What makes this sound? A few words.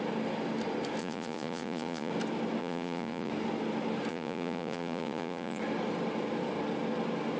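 typewriter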